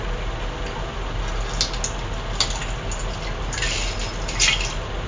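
Water poured from a drinking glass through a metal mesh strainer into an enamel basin: a short splash about four seconds in, ending in a sharp clink. A few light clicks come before it.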